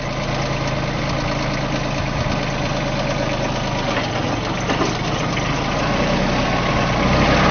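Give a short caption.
Mahindra 2615 compact tractor's diesel engine running steadily while it pushes snow with a front plow.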